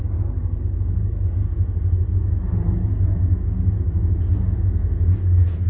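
Schindler passenger lift car travelling between floors, heard from inside the car as a steady low hum, with two short clicks near the end.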